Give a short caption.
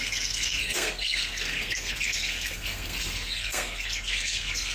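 Many caged small birds chirping together in a dense, continuous chatter, with a few sharp clicks.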